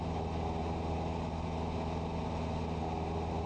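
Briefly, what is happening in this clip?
Cessna 150's four-cylinder Continental O-200 engine and propeller droning steadily in cruise flight, heard from inside the cockpit.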